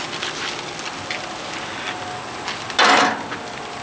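Seasoned steaks sizzling on a hot grill grate, with scattered small pops and crackles. About three seconds in, a short, loud rush of noise breaks in and fades within half a second.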